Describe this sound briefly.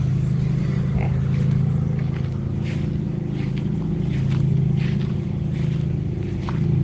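Steady drone of a small engine, taken for a generator or a pressure washer, running without a break and swelling slightly now and then, with scattered light clicks over it.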